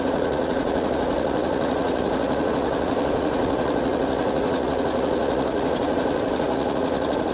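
Baby Lock Solaris embroidery machine stitching at a steady, even speed, the needle running in rapid strokes.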